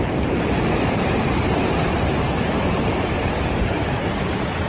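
Sea surf washing up the beach: a steady, unbroken rush of wave noise.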